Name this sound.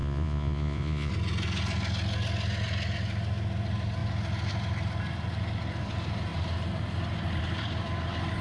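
freight train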